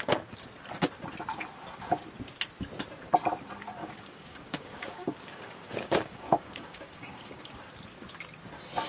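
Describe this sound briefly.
Fingers mixing and scooping rice in a steel plate while eating by hand: scattered light clicks and scrapes on the metal, with a few short animal sounds in the background.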